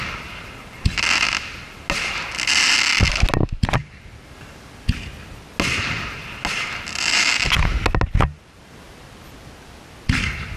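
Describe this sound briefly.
Aerial firework shells bursting in a rapid series.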